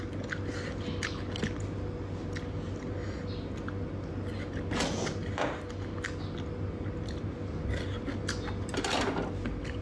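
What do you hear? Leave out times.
Close-miked wet chewing and mouth smacking while eating sauced sea snails.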